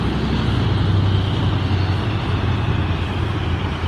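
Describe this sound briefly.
GEK diesel-electric locomotive running under load while it hauls a train of cement wagons: a steady low drone that slowly fades.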